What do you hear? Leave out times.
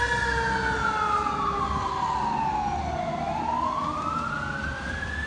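Fire truck sirens.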